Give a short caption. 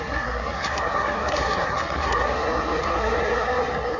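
Steady rumble of a moving public transit vehicle heard from inside, with a few faint rustles as a paper bag is handled.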